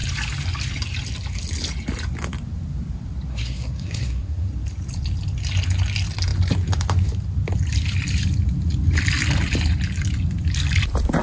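Water poured from a plastic jug into terracotta pots of soil, soaking them: trickling and splashing in several spells with short pauses between, over a low steady rumble.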